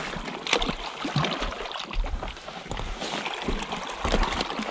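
Small sea waves lapping and trickling against a rocky shore, with a few light knocks.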